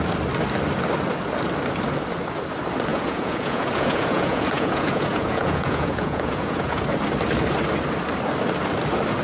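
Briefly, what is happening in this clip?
Steady rain falling, a dense patter of drops.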